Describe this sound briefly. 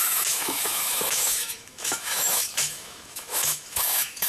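Steel mason's trowel tapping and scraping on bricks and mortar.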